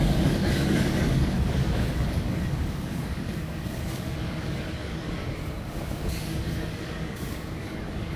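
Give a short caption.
Double-stack intermodal freight cars rolling past at close range, wheels rumbling with many short clicks over the rail.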